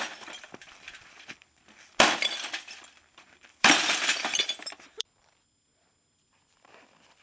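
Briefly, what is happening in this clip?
An old wood-cabinet CRT television being smashed.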